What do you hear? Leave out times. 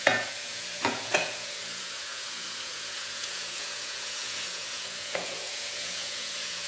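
Ground beef with chopped onion and garlic sizzling in a frying pan while it browns, with scattered sharp knocks of a wooden spoon stirring against the pan.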